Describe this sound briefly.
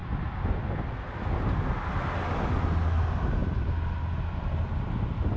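Wind buffeting the microphone of a camera riding along on a moving road bike, with road noise underneath.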